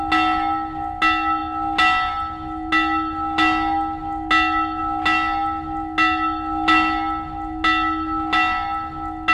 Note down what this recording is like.
The sound of the noon church bells on a sunny, mild windy late summer day. In the background the sound of traffic from the nearby main road. Tandel, Kirche, Glocken, Das Geräusch der Mittagsglocken der Kirche an einem sonnigen milden windigen Spätsommertag. Im Hintergrund das Geräusch von Verkehr von der nahen Hauptstraße. Tandel, église, cloches, Le son du carillon de midi à l’église enregistré un jour d’été ensoleillé et légèrement venteux. Dans le fond, on entend le bruit du trafic sur la grand route proche.